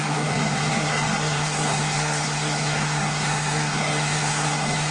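Hot air rework station blowing steadily from its handpiece, a continuous hiss over a low hum, as it heats and softens the adhesive under a laptop screen bezel.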